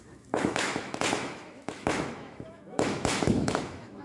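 Firecrackers going off inside a burning effigy: a sharp bang about half a second in, more bangs roughly a second apart, and a quick run of them near the end, each with a short crackle after it.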